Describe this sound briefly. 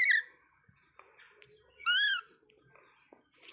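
Baby monkey crying.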